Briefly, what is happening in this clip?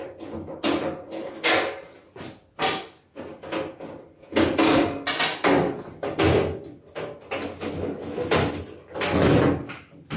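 Painted sheet-metal panels and tray of a Parkside folding welding booth being unfolded and fitted by hand: a string of metallic clanks, rattles and knocks.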